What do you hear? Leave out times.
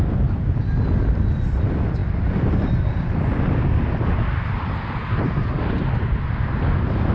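Wind rushing over the microphone of a cyclist riding at speed, a loud steady rumble of air with no break.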